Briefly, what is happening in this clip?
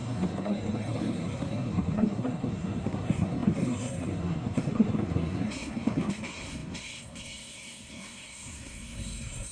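A Stadler FLIRT electric multiple unit rolling away along the track, heard as a steady rumble of wheels on rail with regular clicking over the rail joints and a thin, steady high whine.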